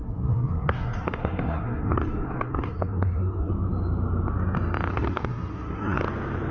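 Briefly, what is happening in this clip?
Cabin sound of a moving MAZ-107 city bus: a steady low engine and drivetrain drone with road noise, broken by many sharp rattling clicks from the body.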